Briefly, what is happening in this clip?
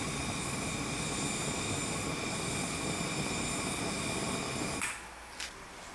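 Handheld gas torch burning with a steady hiss as it heats copper tube joints for soldering.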